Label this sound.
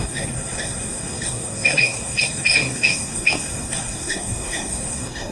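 insects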